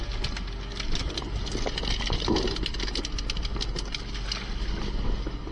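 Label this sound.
fish splashing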